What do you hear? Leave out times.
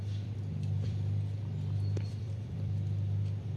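Shiba Inu puppies' claws ticking lightly on wooden deck tiles and concrete over a steady low hum.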